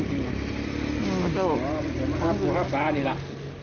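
A vehicle engine running steadily as a low hum under talking, clearer in the second half.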